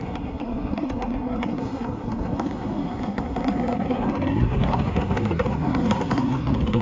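Suzuki GT380's air-cooled two-stroke three-cylinder engine running at a steady idle, getting gradually louder.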